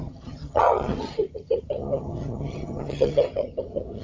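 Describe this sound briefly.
Dogs barking in repeated bursts, several times over, with rapid strings of short yapping calls in between.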